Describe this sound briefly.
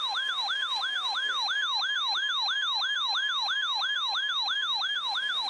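Alert siren of a RadioShack 12-993 NOAA weather radio sounding for a received tornado warning.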